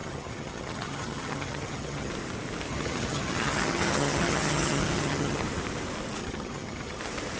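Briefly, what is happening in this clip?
Storm surf on a Pacific beach.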